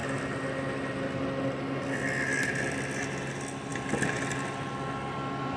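Small USB-powered desk fan running, a steady whir over a motor hum. There is a light knock about four seconds in.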